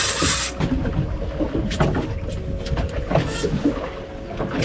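Scattered knocks and clunks aboard a drifting fishing boat, over water moving against the hull and a faint steady hum. A short hissing rush fills the first second.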